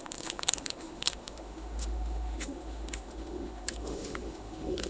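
Crispy oat snack (D'Loops Crispy Oats) being chewed with the mouth close to the microphone: a quick run of sharp crunches that thins out after the first second or two.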